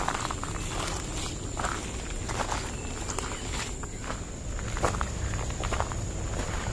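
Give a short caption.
Footsteps through long grass, leaf litter and dry fallen oil palm fronds.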